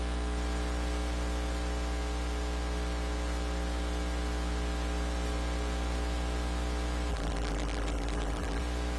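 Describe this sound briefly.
Steady low electrical mains hum with a ladder of higher overtones, under constant hiss: line noise on the audio track of a silent home-movie transfer, with no other sound.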